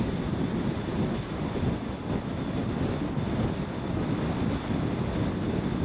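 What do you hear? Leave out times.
Steady road and wind noise from a car driving, with a faint high steady whine throughout.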